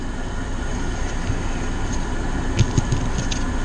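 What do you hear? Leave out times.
Steady hum of two room air conditioners running.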